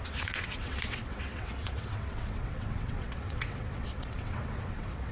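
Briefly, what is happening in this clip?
Paper being folded and creased by hand.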